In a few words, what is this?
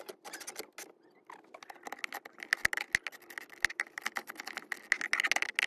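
ratchet wrench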